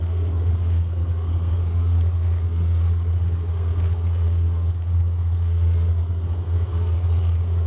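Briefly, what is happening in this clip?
De Havilland Canada Dash 8 Q400 turboprop heard from inside the cabin in flight. Its Pratt & Whitney PW150A engines and propellers make a loud, steady low drone with a fainter hum above it.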